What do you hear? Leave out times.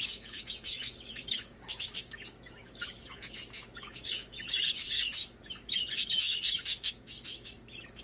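Several budgerigars chirping and chattering in quick clusters of short, high chirps, broken by a few brief lulls.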